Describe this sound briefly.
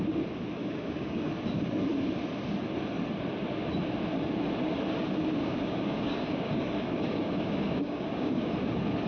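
Circar Express passenger train running through a station, heard from aboard: a steady rumble of wheels on the rails.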